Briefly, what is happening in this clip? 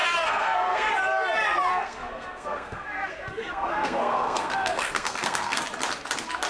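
Several men's voices calling and chattering over one another during play, with bursts of sharp clicks or claps in places.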